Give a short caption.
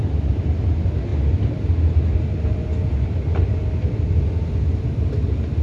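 Steady low rumble of a metro station's machinery and air, heard while riding an escalator up.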